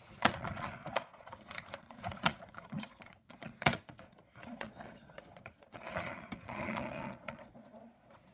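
Hard plastic toy camper van being handled: a run of plastic clicks, knocks and rubbing as its parts are gripped and moved, with two sharp clicks about half a second and three and a half seconds in.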